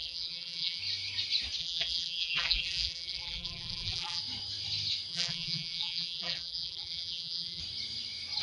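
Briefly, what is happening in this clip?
Steady high-pitched chorus of crickets and other insects trilling without a break, with a few brief clicks and a faint low rumble underneath.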